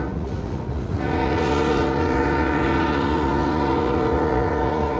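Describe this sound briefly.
BNSF diesel freight locomotive's horn.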